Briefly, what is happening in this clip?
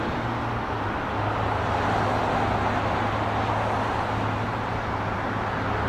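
City road traffic: a continuous wash of car engines and tyres, swelling and fading as vehicles pass one after another.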